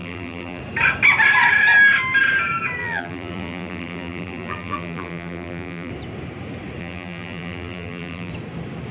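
A rooster crows once, about a second in, a call of about two seconds that ends in a falling note, followed by a short call around four and a half seconds in. A steady low hum runs underneath.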